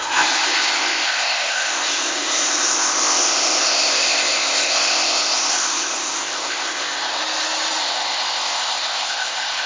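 Corded electric hand drill running with no load, powered from a 12 V battery through a car power inverter: its motor spins up in about half a second as the trigger is pulled, then runs steadily at full speed.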